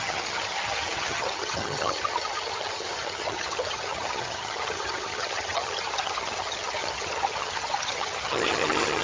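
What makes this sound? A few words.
stream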